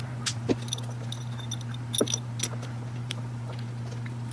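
Light metallic clicks and clinks as the aluminium oil pump's rotors and housing are handled and fitted together, the sharpest click about two seconds in, over a steady low hum.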